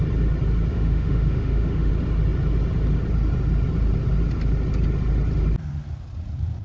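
Off-road SUV engines running in a steady low rumble as an SUV climbs a steep dirt slope. The sound drops off suddenly about five and a half seconds in, leaving a fainter rumble.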